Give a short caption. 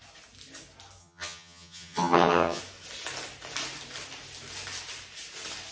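Paper wrapping crinkling and rustling as a plant cutting is unwrapped by hand.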